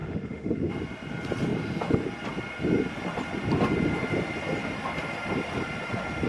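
Siemens Vectron electric locomotive rolling slowly past at close range, with a steady high whine over the low rumble of its wheels and irregular knocks as they cross the rails. A short sharp click comes right at the start.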